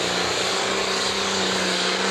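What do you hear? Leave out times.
Diesel engine of a green John Deere pro stock pulling tractor running flat out under full load as it drags the weight-transfer sled, a steady high-revving drone that holds nearly the same pitch throughout.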